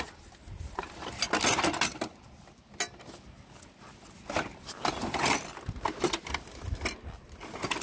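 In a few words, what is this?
scrap metal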